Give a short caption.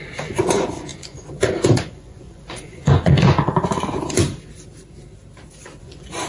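Workbench handling sounds: hand tools such as pliers and a soldering iron picked up and set down on a wooden bench, and a plastic project box moved about, giving scattered clicks and knocks.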